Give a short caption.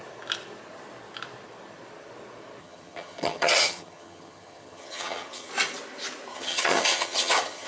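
Chef's knife slicing red chillies on a cutting board.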